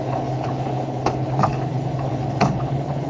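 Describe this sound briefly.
Boat motor running with a steady low hum, under a few sharp knocks and clatters from a caught striped bass being handled on the deck.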